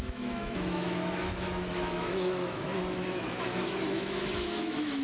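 Race motorcycle engines running hard as the bikes lean through corners at a racing circuit. The engine note jumps suddenly shortly after the start, holds steady, then falls in pitch near the end as a bike goes by.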